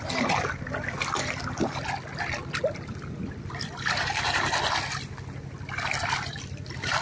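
A person splashing in shallow river water: swimming strokes, then hands scooping and slapping the water, coming in irregular spells of splashing and trickling.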